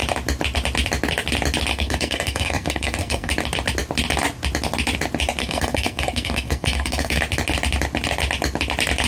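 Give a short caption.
Fast, continuous typing on a handwired mechanical keyboard. Its lubed tactile switches (Cherry Brown housings with Boba U4T stems) sit under XDA keycaps on a 3D-printed plate taped to cardboard.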